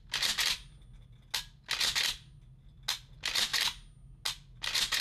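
Pump-action shotgun being worked over and over: a sharp click, then the pump slide racked back and forward. This repeats four times, about every second and a half.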